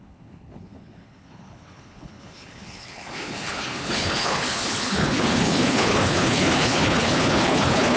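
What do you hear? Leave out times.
Twin-engine F/A-18 fighter jet landing on an aircraft carrier deck.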